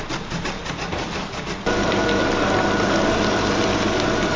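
Rapid, even chopping of parsley and tomatoes with a large curved mincing knife on a cutting board. About two seconds in it gives way to an electric meat grinder running steadily, with a low hum and a whine.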